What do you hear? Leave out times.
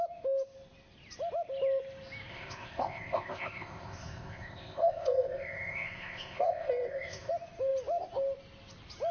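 Birds calling.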